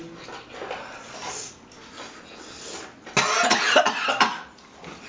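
A man coughing hard several times in a short fit about three seconds in, after softer breathing sounds. The coughing comes while he has a Carolina Reaper pepper lollipop in his mouth.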